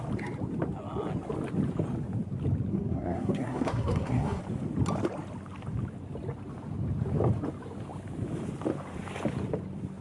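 Wind buffeting the microphone and water slapping against a small boat's hull, with scattered knocks and splashes as a fish is worked to the landing net. A faint steady hum comes in partway through.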